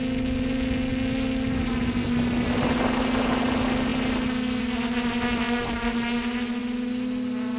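Multirotor drone's electric motors and propellers humming steadily, heard up close from the drone's own onboard camera, with slight shifts in pitch as it manoeuvres. A burst of wind rushes over the microphone around the middle.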